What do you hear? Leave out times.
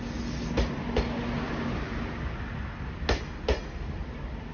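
JR Shikoku 8000-series limited-express electric train in Anpanman livery rolling slowly past, its wheels clacking unevenly over rail joints over a steady rumble.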